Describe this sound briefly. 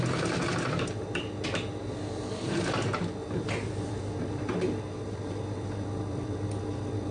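Industrial flatbed sewing machine stitching fabric in bursts.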